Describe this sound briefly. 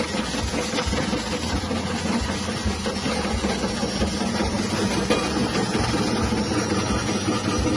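Electric potato chip slicer running steadily, its 180-watt motor spinning the blade disc with a continuous mechanical hum while potatoes are fed in and cut into thin slices.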